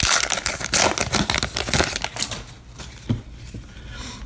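Wrapper of a 2019 Topps Allen & Ginter trading card pack being torn open and crinkled: a run of sharp crackles for about the first two and a half seconds, then fainter handling of the cards.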